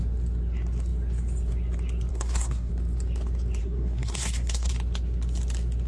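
Dragoborne trading-card booster pack wrapper being crinkled and torn open by hand, in a few short crackling bursts, the loudest about four seconds in, over a steady low hum.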